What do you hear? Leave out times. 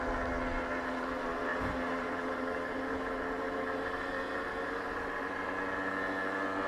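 Babetta 210 moped's small two-stroke single-cylinder engine running steadily under load while climbing a steep hill.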